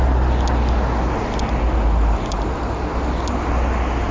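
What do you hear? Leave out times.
City street traffic.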